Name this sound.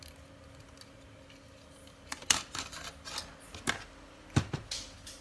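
tool handling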